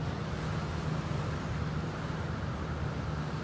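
Steady outdoor background rumble with a constant low hum underneath, no bird calls standing out.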